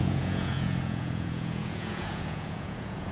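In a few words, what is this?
bus horn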